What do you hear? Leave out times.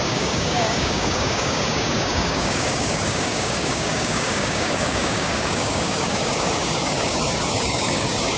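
Waterfall and the cascading stream below it, a steady, unbroken rush of falling water.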